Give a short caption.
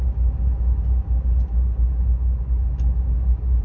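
Engines of a high-speed passenger boat running steadily under way, heard from inside the passenger cabin as a loud, even, deep rumble with a faint hum above it.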